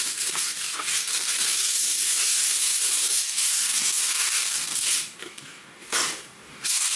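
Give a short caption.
Aluminium foil crinkling and rustling loudly as it is torn off and pressed into a frying pan.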